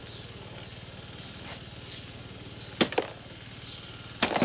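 Stones tossed by hand into a wheelbarrow: two clusters of sharp clattering knocks, about three seconds in and again about a second and a half later.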